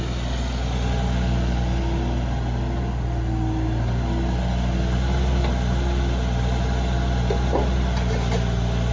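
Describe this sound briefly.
Volvo EC18D mini excavator's diesel engine running steadily while the machine is worked, with a note that comes and goes as the hydraulics take load.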